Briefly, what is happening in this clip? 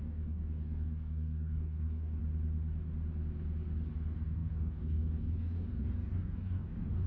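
Five EMD GP38-2 diesel-electric locomotives, each with a non-turbocharged 16-cylinder two-stroke engine, working under power as they approach: a steady low rumble that grows louder and fuller.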